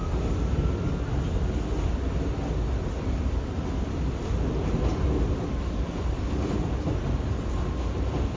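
A New York City J/Z subway train running, heard from inside the car: a steady low rumble of wheels and running gear, with light clicks from the rails now and then.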